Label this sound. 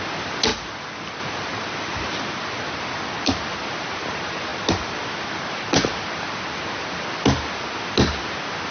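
hand saw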